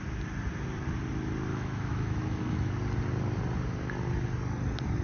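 A steady low engine drone. A louder rumble of wind on the microphone comes near the end.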